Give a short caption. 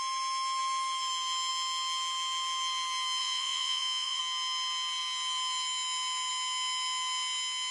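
Homemade high-speed pulse motor with a bifilar stacked pancake drive coil, running at about 60,000 rpm. It makes a steady high-pitched whine near 1 kHz with many overtones.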